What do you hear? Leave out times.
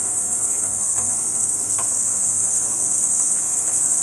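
Steady, high-pitched drone of a cicada chorus, unbroken throughout.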